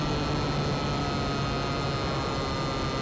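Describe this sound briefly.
Radio-controlled model airplane's motor and propeller running steadily in flight, heard from a camera mounted on the plane: a constant high whine that wavers slightly in pitch as the plane manoeuvres, over a steady rush of air.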